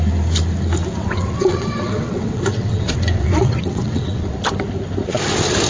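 Cut raw guinea fowl pieces are tipped from a pressure-cooker pot into masala in an aluminium cooking pot, making wet plops and several sharp knocks of a wooden spatula against the pot. Near the end the sound changes suddenly to a steady hiss.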